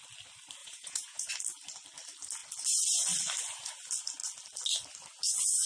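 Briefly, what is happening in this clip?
Hot oil sizzling in a kadai as batter-coated cauliflower florets are dropped in one at a time.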